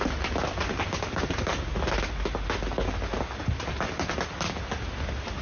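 Rain pattering on a tent, with scattered drops tapping irregularly.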